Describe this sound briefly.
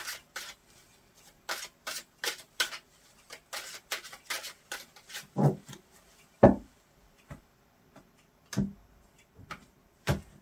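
A deck of tarot cards being shuffled by hand: quick, irregular slaps and clicks of cards sliding against each other.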